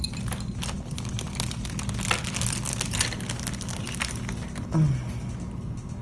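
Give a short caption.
Plastic zip-top bag crinkling and rustling as hands rummage in it and draw out a small padlock, with scattered small clicks.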